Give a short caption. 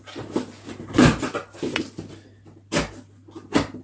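A cardboard parcel being opened by hand: three sharp knocks with rustling and small clicks of cardboard and packing between them.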